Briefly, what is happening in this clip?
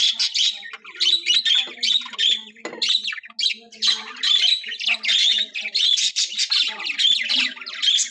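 A colony of budgerigars chattering, a dense, continuous stream of high chirps and squawks from many birds at once.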